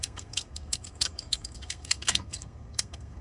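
Irregular sharp metallic clicks and clinks from the stock positive battery terminal clamp and its cable ends being handled and worked loose.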